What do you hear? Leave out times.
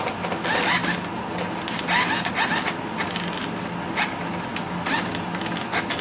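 Irregular bursts of scratching, rustling and clicking as a Riok cricket and a giant house centipede scrabble and grapple on the floor of a small clear-walled arena, over a steady low hum.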